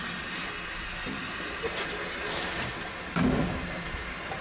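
The glass-and-stainless-steel door of a bread oven shutting with one sharp metal clunk a little after three seconds in, after a few faint handling clicks.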